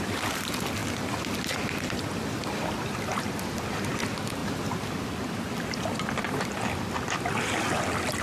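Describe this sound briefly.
Small waves lapping and splashing against a pebbly shore.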